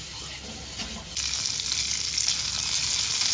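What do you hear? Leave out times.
Tap water running steadily over vegetables as they are washed.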